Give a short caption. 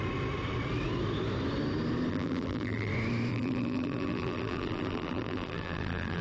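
Brushless electric motor and three-speed gearbox of a 1/8-scale RC car driving, its whine rising and falling in pitch as the car speeds up and slows.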